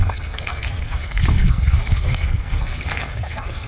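Shallow water splashing and trickling as a cast net is hauled in by its rope, over a low rumble that swells about one and a half seconds in.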